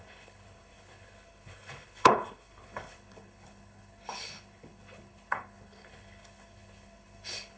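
Breakfast-table clatter: a butter knife and crockery knocking and scraping on a plate and the tabletop, a few separate sharp knocks with the loudest about two seconds in, and a newspaper rustling now and then.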